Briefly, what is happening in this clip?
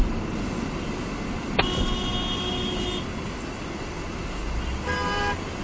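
Steady road and engine noise inside a moving car's cabin.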